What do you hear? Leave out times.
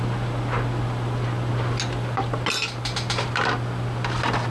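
Small metal reel parts clinking against each other and the plastic as a hand rummages through a plastic parts tub.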